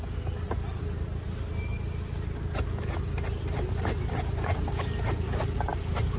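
Metal blade tapping and prying the hard shell off a husked old coconut, chipping it away from the white meat. A few knocks at first, then a quick run of sharp taps, about three a second, from about two and a half seconds in, over a steady low background rumble.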